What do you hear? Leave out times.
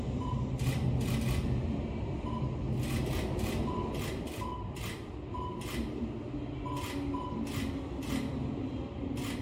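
JR East 205 series electric train running past with a steady low rumble, its wheels clacking repeatedly over the rail joints, often in quick pairs.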